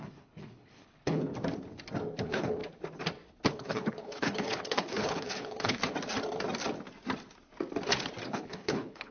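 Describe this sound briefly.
Wooden writing desk being forced open by hand.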